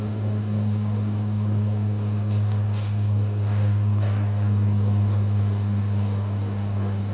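Steady, loud low hum holding one pitch, with a fainter higher hum above it. It is the kind of unexplained sky hum that the uploader takes for a very loud airplane.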